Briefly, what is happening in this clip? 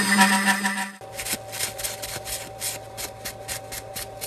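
CNC milling machine spindle running a 3 mm end mill as it drills a pilot hole into a bevel gear's hub.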